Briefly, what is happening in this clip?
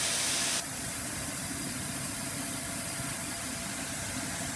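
Steam hissing loudly from the open cylinder drain cocks of a triple-expansion marine steam engine during warming-through.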